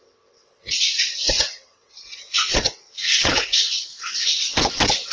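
Rustling noise broken by about six sharp clicks or cracks, with a stretch of rustling about a second in and a longer one from about three seconds in.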